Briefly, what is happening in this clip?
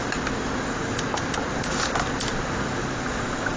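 Scattered light clicks and taps of a replacement laptop LCD panel and its plastic frame and metal hinges being handled and seated, over a steady background noise.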